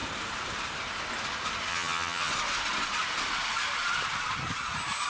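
Passenger train coaches rolling past with a steady rush of wheel noise. A high squeal joins about one and a half seconds in and holds.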